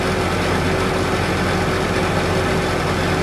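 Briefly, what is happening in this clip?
A tractor engine idling steadily close by, a constant, even drone with a steady hum and no change in speed.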